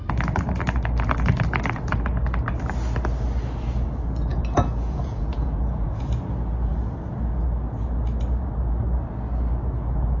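Fast typing on a computer keyboard for about three seconds, then only an occasional key click, with one brighter clink about five seconds in.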